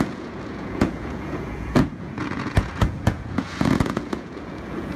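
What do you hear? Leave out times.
Aerial fireworks shells bursting in a dense, continuous barrage.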